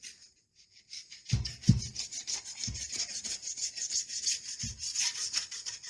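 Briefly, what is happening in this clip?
Metal scraper blade rapidly scraping back dried expanding foam around a socket box in the wall, in quick rasping strokes.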